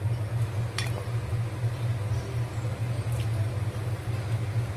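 A steady low hum with light clinks of a serving spoon against cookware, one about a second in and another near the end.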